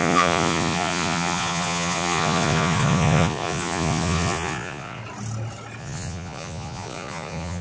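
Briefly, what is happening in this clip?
Diesel engines of a JCB backhoe loader and a farm tractor running steadily.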